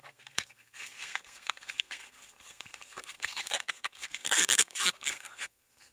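Handling noise at a lectern: a sharp click about half a second in, then irregular crunchy rustling with small knocks, loudest around four and a half seconds in, dying away near the end.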